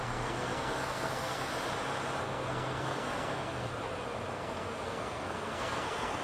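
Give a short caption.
Heavy-haul semi truck's diesel engine running under load as it pulls a lowboy trailer carrying a large excavator, with a steady rumble of road noise.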